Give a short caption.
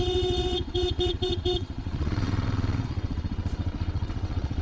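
Kawasaki KLR650's single-cylinder engine idling with an even pulse.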